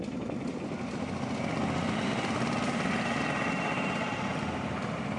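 Steady rumble of a motor vehicle's engine running, growing a little louder around the middle, then easing off.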